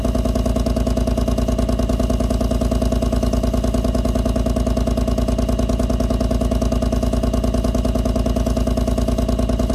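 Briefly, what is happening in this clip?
Loud pump running steadily, heard up close from inside its enclosure: a constant mechanical hum with a fast, even pulsing that does not change.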